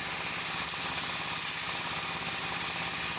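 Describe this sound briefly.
One-bagger concrete mixer's engine running steadily with a rapid, even chugging.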